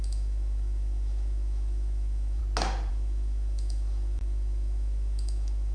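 Computer mouse clicks, short double clicks a few times, over a steady low electrical hum. One louder brief noise comes a little under two and a half seconds in.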